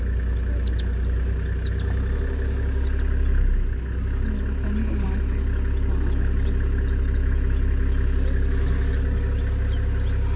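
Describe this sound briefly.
Toyota Land Cruiser safari vehicle's engine running steadily. Many short, high chirps sound over it.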